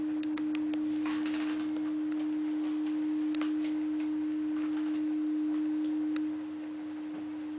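Steady low pure tone from a tracking test record, played on a Gradiente RP-II turntable with an Ortofon MC-1 Turbo moving-coil cartridge, with a few faint clicks. The tone drops in level about six seconds in.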